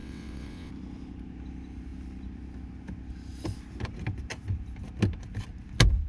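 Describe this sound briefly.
Plastic door trim pieces being handled and pressed into a car door panel.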